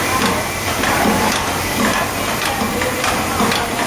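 Industrial rotary pancake-making machine running: its mechanism clacks in a quick, slightly uneven rhythm, about two to three times a second, over a steady hiss.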